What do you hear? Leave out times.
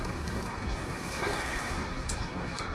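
Open-water ambience on a fishing boat: water and wind noise.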